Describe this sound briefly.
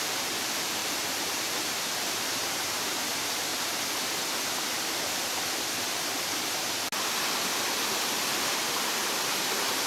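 Water rushing and splashing down a small rocky waterfall in a steady, even roar.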